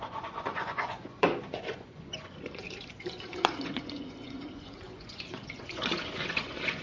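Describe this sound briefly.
Rustling and scraping from hands handling things at close range, in two stretches, with a few sharp knocks in between.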